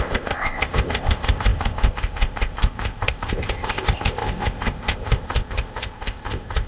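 Tractor engine running with a steady chugging beat, about seven beats a second.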